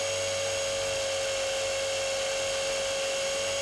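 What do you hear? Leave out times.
Very loud, steady high whine of a model aircraft's motor and propeller heard from the onboard camera.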